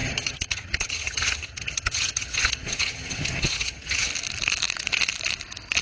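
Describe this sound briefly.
Hurricane Ida's eyewall wind and driving rain battering the camera: an irregular crackling rush that swells and eases with the gusts.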